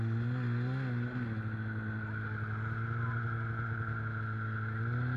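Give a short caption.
Snowmobile engine running under a rider's changing throttle.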